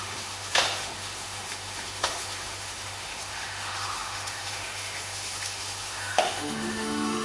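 Marinated pork belly frying in oil in a pan, a steady sizzle with three sharp clicks spread through it.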